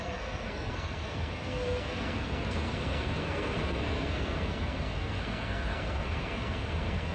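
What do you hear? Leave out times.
Steady low rumbling background noise with a hiss above it, unbroken throughout.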